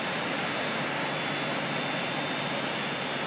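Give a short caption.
Steady, unbroken station din of trains running and idling under a large train-shed roof, an even rushing noise with a faint thin whine high up throughout.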